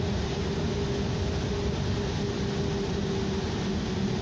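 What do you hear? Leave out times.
2007 New Flyer D40LFR diesel city bus under way, heard from inside the passenger cabin: a steady engine and drivetrain rumble with a low held hum.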